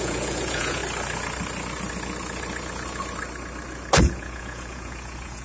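Volkswagen Golf 4's 1.9 TDI four-cylinder turbodiesel idling steadily, with the bonnet slammed shut in one loud bang a little over three and a half seconds in.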